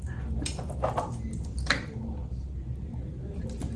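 A handful of faint, short wet sounds of a hand rubbing an oil-and-vinegar marinade over raw pork ribs in a metal roasting pan.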